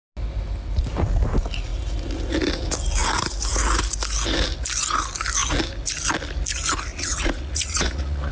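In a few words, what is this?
frost scraping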